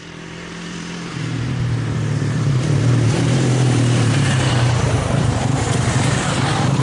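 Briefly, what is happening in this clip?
An enduro motorcycle's engine approaches, grows loud as the bike passes close by, its note rising and falling with the throttle.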